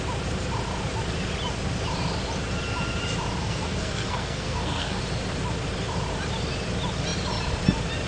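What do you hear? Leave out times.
Wild birds calling in the bush.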